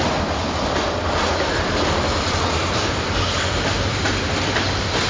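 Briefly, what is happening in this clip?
Freight cars rolling past: a steady loud rumble of steel wheels on rail, with clickety-clack over the rail joints, a few sharp clanks and faint squeals now and then.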